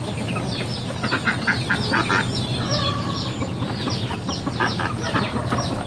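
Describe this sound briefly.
Backyard poultry flock calling: a continuous chorus of clucks and many rapid, high, short falling peeps, over a steady low hum.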